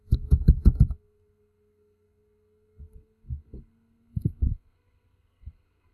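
Low thuds and clicks: a quick run of about seven in the first second, then a few softer thuds a few seconds later, over a faint steady hum.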